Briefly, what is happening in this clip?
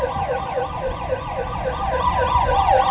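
Ambulance siren on an emergency run.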